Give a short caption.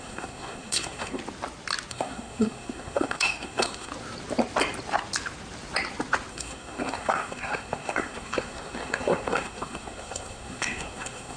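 Close-miked chewing of cheese-topped tteokbokki.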